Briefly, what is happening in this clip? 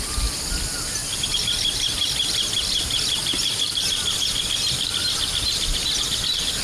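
Many wild birds calling and singing over a steady high-pitched insect drone.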